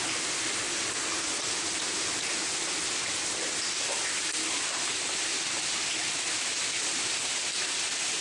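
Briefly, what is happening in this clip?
Heavy rain pouring down steadily in an intense downpour, with scattered drips ticking on nearby surfaces.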